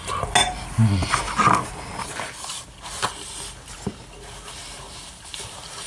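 Someone eating with a metal fork: one sharp clink about half a second in, then chewing and a short low hum, with a couple of faint clicks later and a quiet stretch near the end.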